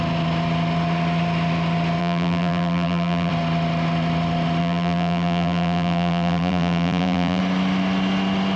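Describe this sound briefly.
Yamaha Tracer 9 GT's 890 cc three-cylinder engine running on the road, heard from low beside the front wheel over tyre and wind noise.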